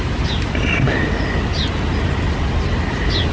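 A bird chirping faintly in short falling chirps, about one every second or so, over a faint steady high tone.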